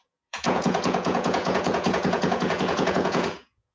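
Food chopper running in a single burst of about three seconds as it chops fresh basil leaves, with a fast, even rattle throughout; it starts about half a second in and stops sharply.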